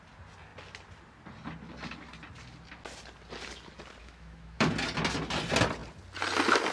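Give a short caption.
Knocks, scrapes and rattles as a red plastic jerry can of kerosene and a kerosene heater's metal fuel tank are handled and the tank is refilled.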